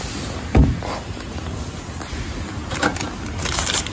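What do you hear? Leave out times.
Handling of tableware at a camp table.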